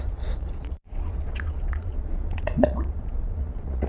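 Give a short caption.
A man chewing a mouthful of chicken biryani with wet, squelching mouth clicks.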